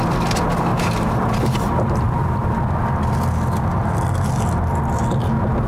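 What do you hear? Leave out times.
Steady road and engine rumble inside a car cruising on a highway, with a faint steady whine.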